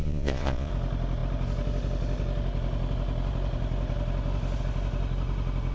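Motorcycle engine idling steadily, with a few sharp clicks: two close together about half a second in and one more near the end.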